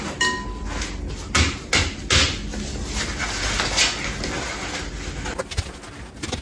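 Paper towel crinkling and rustling as it is pressed over thin-sliced zucchini on a cutting board. A few faint sharp rustles come about one and a half seconds in.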